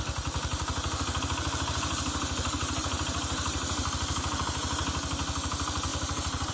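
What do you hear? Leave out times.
Kentavr MB 1010DE-6 walk-behind tractor's single-cylinder diesel engine running under load with a steady rapid knock, as the drive wheels spin and dig through snow-covered ground into wet peat.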